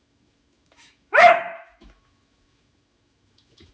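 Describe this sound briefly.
Dog barking at its food bowl to demand food.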